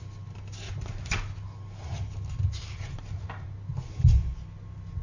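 Paper pages of a CD album's photo booklet rustling and flipping as it is leafed through by hand, with one dull thump about four seconds in.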